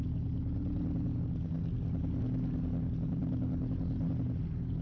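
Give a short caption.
Boat engine running at a steady speed, a constant low drone with no change in pitch.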